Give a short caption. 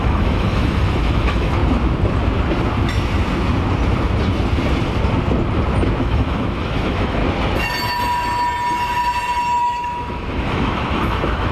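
Freight train rolling past, the wheels rumbling and clattering over the rails.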